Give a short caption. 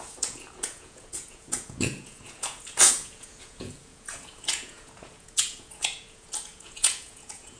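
Eating sounds of a person eating rice and fish by hand: irregular wet clicks, smacks and chewing as rice is mixed and mouthfuls are eaten, with a few louder smacks spread through.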